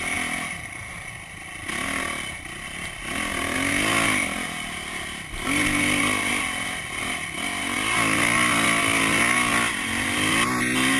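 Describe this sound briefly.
Yamaha dirt bike engine heard close up from a camera on the bike, revving up and easing off repeatedly as it is ridden along a sand trail.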